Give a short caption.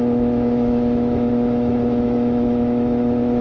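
Triumph Street Triple 765 RS's inline three-cylinder engine through a Racefit Growler full exhaust, cruising at steady revs.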